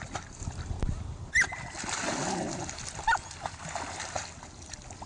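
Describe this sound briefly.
Dogs splashing as they wade and swim through shallow water.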